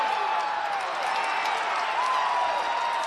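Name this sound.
cheering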